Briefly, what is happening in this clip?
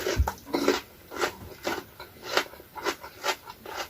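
A person chewing a mouthful of rice and fried tofu close to the microphone.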